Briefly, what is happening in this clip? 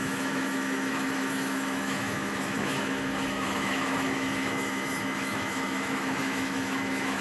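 Electric pressure washer running steadily, its motor humming under the hiss of the water jet spraying a motorcycle.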